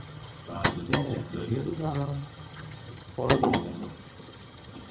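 Eggs sizzling as they fry in a pan on the stove, with a few sharp knocks of a utensil against the pan.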